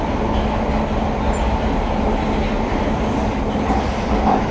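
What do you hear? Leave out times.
Inside a London Underground Piccadilly line 1973 Tube Stock carriage on the move: a steady rumble of wheels on rail under a constant hum. Faint tones slide up and down, and scattered clicks come from the wheels crossing rail joints.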